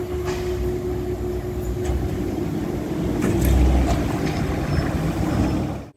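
Level crossing barriers rising with a steady hum, then a car crossing the tracks, loudest about three and a half seconds in. The sound cuts off abruptly near the end.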